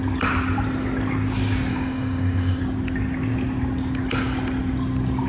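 Two sharp clicks, about half a second in and near the end, with a few fainter ticks, over a steady low hum.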